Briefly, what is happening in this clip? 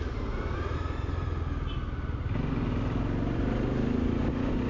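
Bajaj Dominar 400's single-cylinder engine running under way, its pitch rising and falling with throttle and gear changes.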